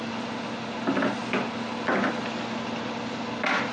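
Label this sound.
kitchen handling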